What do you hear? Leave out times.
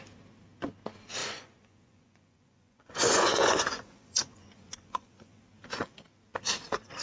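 A person eating a tandoori chicken leg.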